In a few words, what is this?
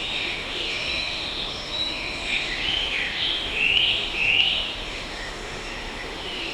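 birds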